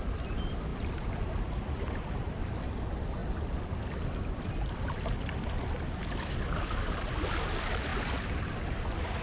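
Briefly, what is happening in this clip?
Steady rush of fast water pouring out below a dam spillway with its gates open, with wind buffeting the microphone as a constant low rumble.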